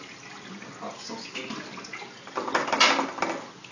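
Wort running from a stainless brew kettle's valve through plastic tubing into a glass carboy full of foam, a steady splashing trickle that grows louder for a moment about three seconds in.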